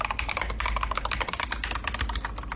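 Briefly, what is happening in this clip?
Fast, steady touch-typing on a succession of mechanical keyboards fitted with ABS doubleshot SA-profile keycaps, among them a GMMK Compact with lubed Kailh Box Red switches.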